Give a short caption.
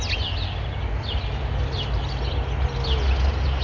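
Small birds chirping and singing repeatedly from the surrounding hedgerows, over a steady low rumble of outdoor background noise.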